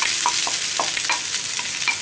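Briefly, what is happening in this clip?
Wooden spatula scraping crushed soya chunks out of a glass bowl into a frying pan: a string of short knocks and taps against the bowl and pan, some ringing briefly, over a light sizzle of the onion and spice mixture frying in the pan.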